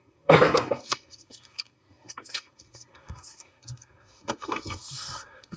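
Hands handling trading cards and their cardboard box on a playmat. There is a louder bump and rustle about half a second in, then scattered light clicks and short rustles, with a brief papery slide near the end.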